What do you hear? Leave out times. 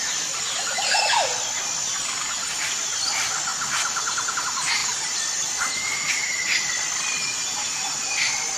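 Nature ambience.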